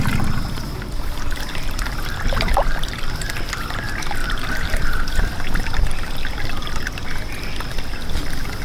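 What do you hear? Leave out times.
Water pouring and splashing into a small pond, with many small splashes and drips.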